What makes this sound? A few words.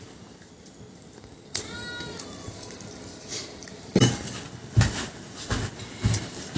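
cat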